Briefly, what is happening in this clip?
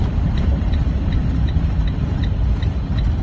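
Semi truck running down the highway with tire chains on, heard from inside the cab: a steady low engine and road rumble.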